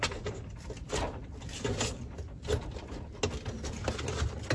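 Scattered light clicks and taps of a hand unhooking a tray's wiring harness from the metal side rail inside a Necta snack vending machine.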